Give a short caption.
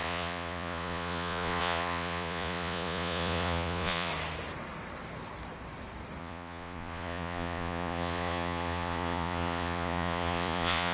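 City trams passing on street track amid traffic: a steady running rumble of wheels on rail with a whine that rises and falls in pitch as they pull by.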